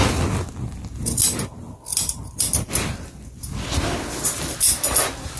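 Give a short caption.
Grooming shears snipping the hair on a Shih Tzu's face and head.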